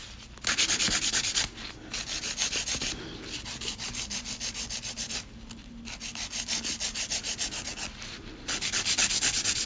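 A hand nail file rasping across fingernails in quick back-and-forth strokes, several a second. The strokes come in runs of one to two seconds with short pauses between, as the nail surface is filed during prep for a gel fill.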